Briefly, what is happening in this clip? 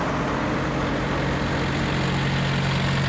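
Vintage tractor engines running steadily as a column of tractors drives past.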